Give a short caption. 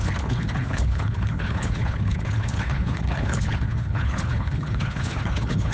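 The Steam Elephant, a replica early colliery steam locomotive, running along the track, heard from its footplate: a steady rapid mechanical clatter over a low rumble.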